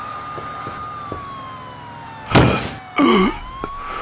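An emergency siren wailing steadily, its pitch sliding down past the middle. About two and a half seconds in comes a sudden loud burst of noise, the loudest sound, followed by a short strained vocal sound.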